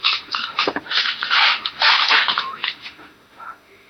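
Trading-card packaging being handled and opened: a quick run of crinkling, crackling and tearing noises that stops about three seconds in.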